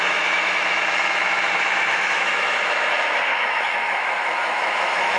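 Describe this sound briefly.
Radio-controlled Mack dump truck running: a steady, engine-like drone.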